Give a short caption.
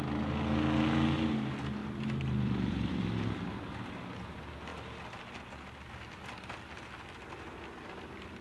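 Steady rain falling, heard from inside a truck with rain-spattered windows.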